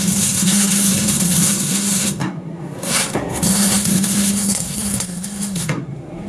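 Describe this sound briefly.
MIG welding.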